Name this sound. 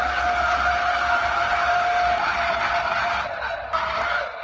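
citrus juicer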